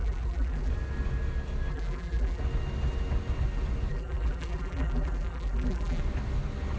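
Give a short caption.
Moving vehicle's engine and road noise: a steady low rumble with faint engine tones that climb slightly as the vehicle speeds up.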